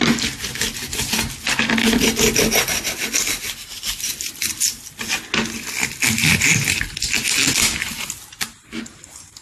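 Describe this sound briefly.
A thin fillet knife cutting through a trout along its backbone on a plastic cutting board, making a scratchy, rasping run of fine clicks as the blade works through flesh and rib bones.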